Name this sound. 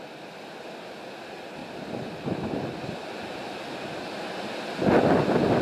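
rooster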